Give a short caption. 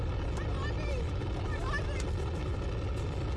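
Steady low rumble of a space shuttle launch.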